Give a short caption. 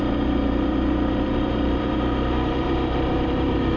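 Vehicle engine running steadily while driving.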